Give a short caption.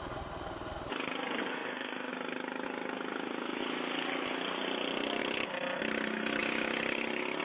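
Coleman CT200U minibike's small single-cylinder engine running as it is ridden, with wind buffeting the microphone.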